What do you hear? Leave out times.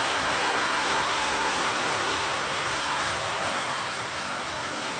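Toy rapid-transit train powered by a Marx double reduction motor, running on the track: a steady electric-motor whir with wheels rattling over the rails.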